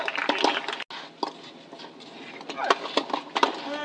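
People's voices and calls at a tennis court, cut off abruptly about a second in. A quieter stretch follows with two sharp knocks of a tennis ball being struck, and voices return near the end.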